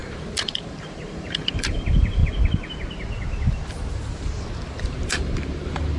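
Sharp clicks from a spinning rod and reel being handled during a cast, several in the first two seconds and one more about five seconds in. A faint run of rapid ticks lasts about two seconds in the middle.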